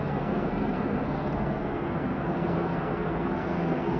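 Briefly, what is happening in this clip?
AH-64 Apache and OH-58D Kiowa military helicopters flying past in formation: a steady drone of rotors and turbines that grows a little louder over time.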